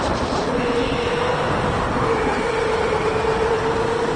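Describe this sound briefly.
Electric go-kart running flat out on a concrete track.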